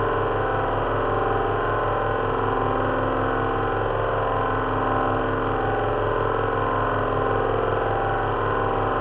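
Simulated drone of an Avro Lancaster's four Rolls-Royce Merlin V12 engines running steadily. It is built from loudspeaker recordings of a Merlin firing-order simulation, layered four times at slightly different speeds, with fan-heater hiss standing in for propeller noise. The four engines beat against each other in a slow, even throb.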